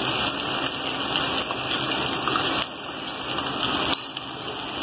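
Onion-tomato masala frying in oil in a kadai, a steady sizzle, with a sharp click near the end.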